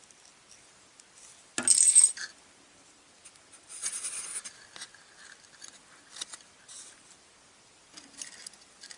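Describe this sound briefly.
Small handling sounds of fingers working rigging thread and small parts on a model-ship rigging jig: scattered clicks, taps and rustles.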